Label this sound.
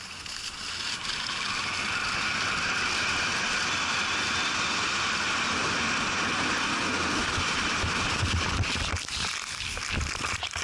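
wind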